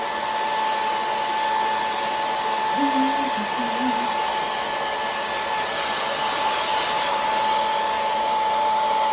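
Handheld hair dryer running steadily, a constant blowing hiss with a steady whine, drying fresh paint on a ceramic piece.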